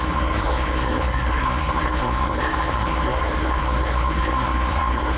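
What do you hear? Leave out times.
Detroit Diesel Series 60 11.1-litre inline-six turbo diesel engine running steadily on a test stand, a deep rumble with a steady high whine over it.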